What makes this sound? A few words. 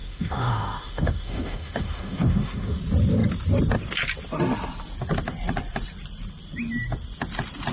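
kayak gear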